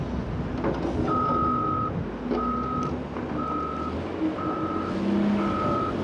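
Heavy construction vehicle reversing, its backup alarm sounding a steady single-tone beep about once a second, with the diesel engine running underneath.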